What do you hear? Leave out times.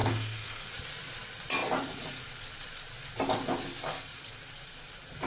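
Metal spatula scraping and knocking several times against a kadhai as fried potatoes are scooped out, over a hiss of oil sizzling that fades away.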